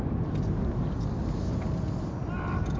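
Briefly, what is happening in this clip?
Shoreline harbour ambience: wind rumbling unevenly on the microphone.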